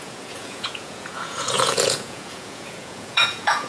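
A sip of hot tea slurped from a ceramic teacup about two seconds in, then the cup clinking down onto its saucer, two short clicks near the end.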